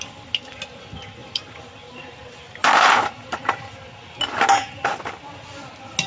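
Crisp fried dough sticks tipped from a wire strainer into a stainless-steel bowl, clattering against the metal: one loud rattle about three seconds in and a second, shorter rattle a second and a half later, with light metal clinks between.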